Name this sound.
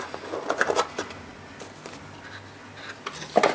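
desk handling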